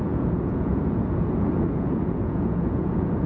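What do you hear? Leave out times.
Steady cabin noise of an Airbus A320 airliner in cruise: the even rush of its engines and the airflow over the fuselage.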